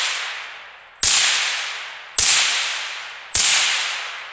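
7.62x39 AR rifle firing through a YHM R9 9mm suppressor, four shots a little over a second apart. Each is a sharp, pretty loud crack with a long echoing tail. The small 9mm can does not make this cartridge hearing safe.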